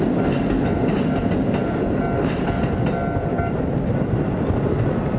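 Electric commuter train passing over a level crossing, its wheels clattering over the rail joints. The crossing's warning bell rings in a steady repeating pattern and stops about three and a half seconds in, as the crossing clears.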